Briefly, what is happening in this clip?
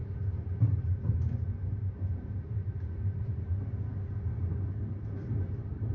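Steady low rumble and hum of a passenger train heard from inside the carriage as it rolls slowly over the tracks.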